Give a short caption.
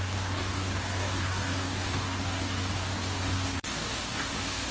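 Fire engine pumps running with a steady low drone under a broad wash of noise from water streams hitting the fire.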